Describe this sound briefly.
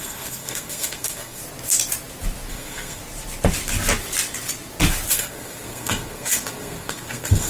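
Trading cards and their packs being handled on a table: scattered soft clicks and rustles at no steady rhythm.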